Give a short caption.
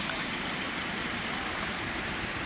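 Steady hiss of steam from a steam locomotive standing just out of view, even and without any exhaust beat.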